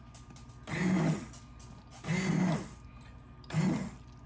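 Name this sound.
immersion blender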